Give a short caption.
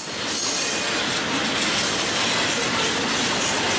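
Double-stack intermodal freight train rolling past: steady noise of steel wheels on rail and passing well cars, with a few brief high squeals from the wheels.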